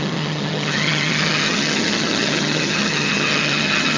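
Electric hoist motor running steadily while its pendant button is held, with a whine that rises in pitch about a second in and then holds.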